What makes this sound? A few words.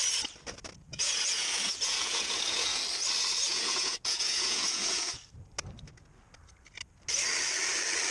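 angle grinder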